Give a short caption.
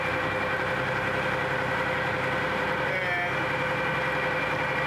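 Heavy vehicle's engine running steadily as it drives, heard from inside the cab, with a constant whine over the drone.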